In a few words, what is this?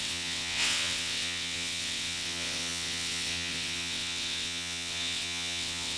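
hiss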